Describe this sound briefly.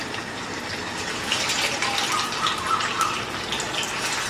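Rice cutlets sizzling and crackling in hot oil in a frying pan as they are laid in for shallow frying.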